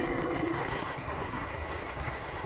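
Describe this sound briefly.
Motorcycle engine running while riding.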